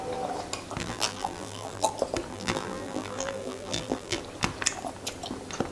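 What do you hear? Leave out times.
Close-miked mouth sounds of someone eating fish curry and rice by hand: chewing with many irregular sharp wet clicks and smacks.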